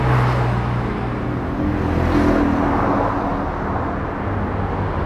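Passing road traffic: a low engine drone with tyre noise that swells as vehicles go by, about twice.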